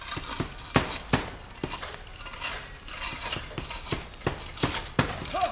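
Irregular knocks and clatter of roof tear-off: old shingles and ridge cap being pried up and loosened on the roof, a sharp knock roughly every half second.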